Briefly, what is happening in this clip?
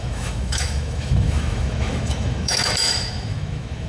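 Light metal clinks of a wrench and steel suspension parts being handled: a couple of single taps early.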